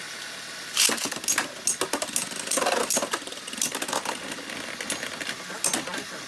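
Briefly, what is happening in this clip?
Steady whir of spinning tops in a plastic Beyblade stadium.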